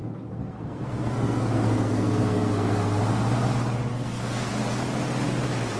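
Outboard motor driving a bass boat at speed: a steady engine drone that strengthens after about a second and a half and eases near the end, under wind and the rush of the wake.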